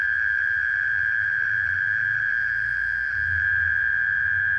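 A night-singing insect's continuous trill: one steady, unbroken high-pitched note.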